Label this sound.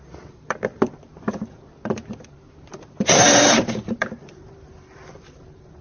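power tool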